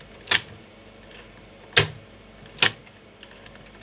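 Sharp clacks from the loading and eject mechanism of an opened Sony MP-F52W-30 3.5-inch floppy drive being worked by hand. There are three: one about half a second in, then two close together around two and three seconds in. The mechanism's jamming metal slide is freshly greased with white lithium grease and still not moving perfectly.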